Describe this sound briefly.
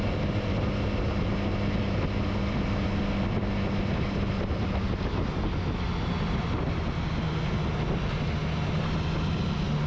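A vehicle engine running steadily under way, with a constant rushing noise.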